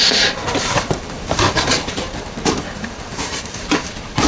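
Cardboard box flaps being opened by hand: faint rustling with a few light, scattered taps.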